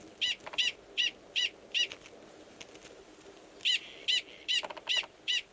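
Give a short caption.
Male Gunnison's prairie dog giving its mating call.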